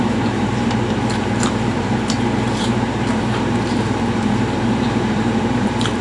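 Mouth sounds of someone chewing breaded fried chicken fillet, with soft scattered clicks and smacks, over a steady low hum.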